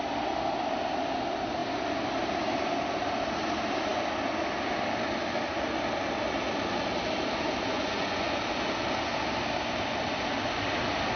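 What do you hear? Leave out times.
AV-8B Harrier II Plus's Rolls-Royce Pegasus turbofan running at high thrust during slow, jet-borne flight and hover. It makes a loud, steady jet noise with a strong droning tone and does not rise or fall.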